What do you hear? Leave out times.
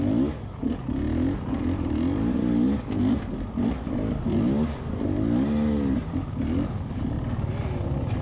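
Off-road dirt bike engine revving up and down again and again as it climbs slowly over a rocky, boulder-strewn trail, with frequent knocks mixed in.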